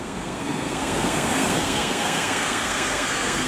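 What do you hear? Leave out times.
Container freight train passing through at speed.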